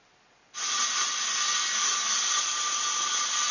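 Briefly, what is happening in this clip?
Handheld circular saw cutting through a sheet of plywood: a steady high whine over a wood-cutting rasp.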